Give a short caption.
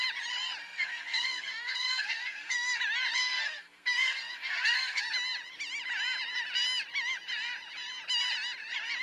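Large flock of laughing gulls calling close by: a dense, continuous chorus of many overlapping calls.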